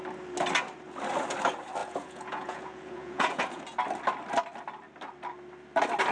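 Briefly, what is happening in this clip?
Rockblaster hydraulic hammer on a mini excavator pounding and breaking a concrete pool wall: a string of irregular hard cracks and crunches as the concrete breaks and chunks fall, over the steady hum of the excavator running.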